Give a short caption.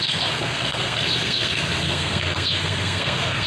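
Whole eggplants sizzling over a charcoal fire, a steady hiss with many fine crackles and pops.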